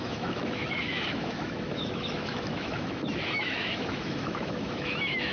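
Water lapping against a kayak's hull, with wind on the microphone and a single sharp knock about halfway through.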